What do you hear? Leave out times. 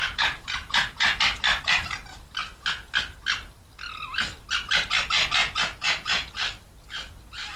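Red foxes gekkering.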